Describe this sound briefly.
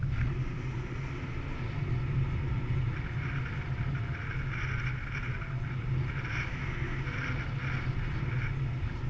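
Wind rushing past a paraglider in flight, heard as steady wind noise on the microphone that swells and eases in gusts.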